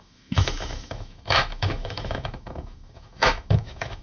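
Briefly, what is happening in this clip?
Small hard plastic figure accessories and their packaging being handled: a handful of sharp clicks and knocks.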